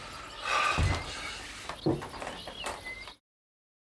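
A dull thump about a second in, a lighter knock about a second later and a couple of faint high chirps, then the sound cuts off suddenly.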